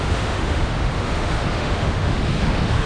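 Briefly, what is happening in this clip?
Wind buffeting the microphone over the steady wash of waves and surf in a choppy inlet.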